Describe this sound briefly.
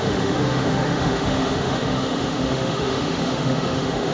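Airbus H145 five-blade rescue helicopter climbing away overhead after takeoff, its rotor and twin turboshaft engines making a dense, steady sound.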